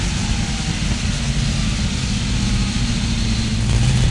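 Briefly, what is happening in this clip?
Auto Union Typ C's supercharged 6-litre V16 racing engine running under way.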